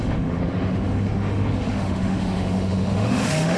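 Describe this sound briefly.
Holden Commodore V8 engine revving hard through a burnout, its rear tyres spinning and screeching amid the smoke.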